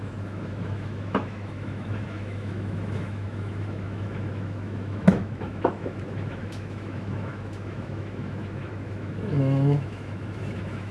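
Coarse salt sprinkled from a small cup over a raw whole chicken, with a few light clicks and taps over a steady low hum.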